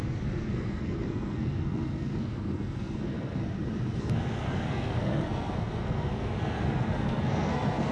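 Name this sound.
wind and water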